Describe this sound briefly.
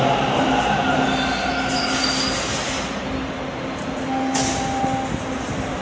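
Toronto subway Bombardier T1 train pulling into a station platform.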